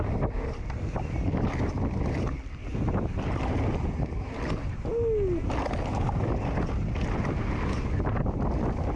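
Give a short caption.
Wind buffeting the handlebar camera's microphone while a Santa Cruz Megatower mountain bike rolls fast downhill over gravel, its tyres rumbling and the bike rattling and knocking over bumps.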